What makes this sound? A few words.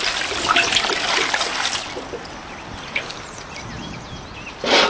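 water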